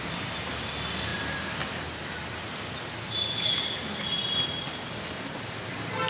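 Steady background hiss and low hum of a large hall, heard through the microphone, with a few faint high chirps about three seconds in and a brief click near the end.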